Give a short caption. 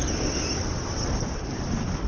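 Wind buffeting a camera microphone during a descent down a groomed ski run, a steady low rumble.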